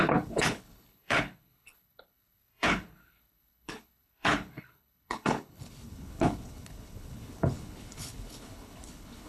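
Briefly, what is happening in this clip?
A knife and fork working through smoked sturgeon flesh on a wooden cutting board, with faint soft wet sounds.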